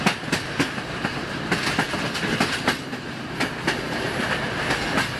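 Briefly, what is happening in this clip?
Wheels of a passenger train's coaches clattering over the rail joints at speed, a dense run of clicks over a steady rolling rumble, heard loud through an open carriage window.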